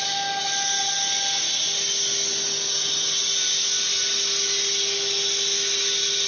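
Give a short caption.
CNC stone engraving machine running: a steady whine over a loud hiss.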